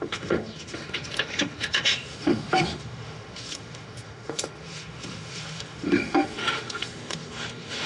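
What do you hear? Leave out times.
Metal clinks, knocks and rattles as a large Brembo brake caliper is worked free and lifted off the brake rotor.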